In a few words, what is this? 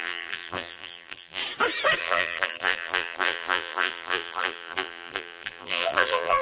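laughter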